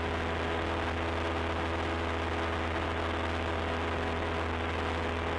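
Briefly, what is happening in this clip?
Single-engine light aircraft's engine and propeller droning steadily, heard inside the cabin at a constant pitch.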